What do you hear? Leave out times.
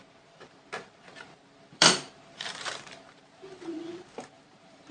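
Aluminium cake pan and wire cooling rack clattering and knocking as the pan is turned over onto the rack and lifted off the baked sponge. It is a string of irregular knocks.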